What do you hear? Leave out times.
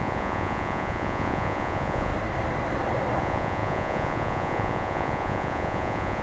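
JR West 225 series 0-bandai electric multiple unit with Toyo IGBT traction equipment, heard from inside a passenger car while running at steady speed between stations.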